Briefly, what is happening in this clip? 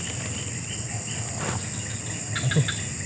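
Steady chorus of insects, a continuous high buzz, with a few faint clicks.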